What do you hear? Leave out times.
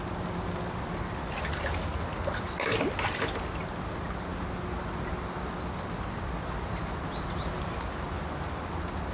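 Water sloshing and trickling in a plastic bucket as a hand holds a flashlight under the water.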